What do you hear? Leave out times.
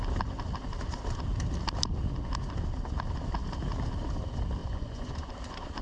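Wind buffeting the action camera's microphone as a mountain bike rides fast down a dirt trail, with tyre rumble and frequent sharp clicks and rattles from the bike over bumps.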